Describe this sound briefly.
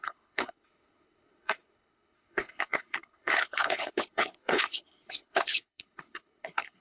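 Typing on a computer keyboard.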